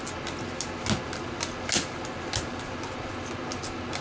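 Stiff Bowman Chrome baseball cards clicking and snapping against each other as a pack is flipped through by hand: a handful of sharp, separate clicks, the loudest about two seconds in.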